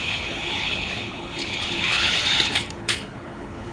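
Electric facial cleansing brush whirring as it scrubs skin, with small crackles from the bristles and a brief dip just after a second in. A sharp click sounds about three seconds in.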